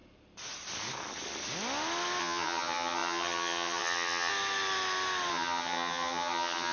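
Die grinder with a carbide bit cutting a V-groove bevel into the plastic edge of a kayak hull. A hiss cuts in suddenly about half a second in, then the grinder's whine rises in pitch and wavers up and down as the bit bears into the edge.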